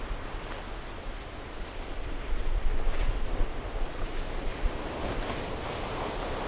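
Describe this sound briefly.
Ocean surf breaking in a steady rush of white noise, with wind buffeting the microphone as a low rumble.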